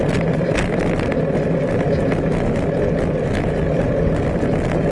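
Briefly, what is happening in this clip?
Bicycle riding along a tarmac path, heard through a camera mounted on the bike: a steady, loud rumble of tyres and air rushing over the microphone with a low hum underneath, and scattered small ticks and rattles.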